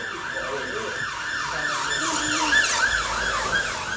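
Emergency-vehicle siren in a fast yelp, about three rising-and-falling sweeps a second, getting louder to a peak about three seconds in and then easing off as it passes.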